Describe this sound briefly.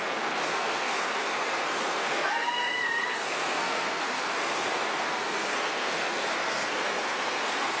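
Waterfall water rushing over rock, a steady even rush with no breaks.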